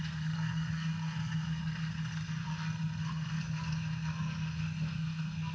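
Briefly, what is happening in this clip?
John Deere tractor engine running steadily as it pulls a cotton planter, a low even drone.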